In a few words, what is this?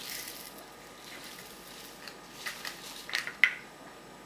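handling noise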